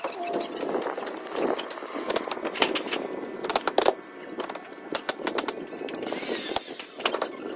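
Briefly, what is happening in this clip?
Fast-forwarded sound of siding being nailed up with a pneumatic coil nailer: a rapid run of clicks and knocks.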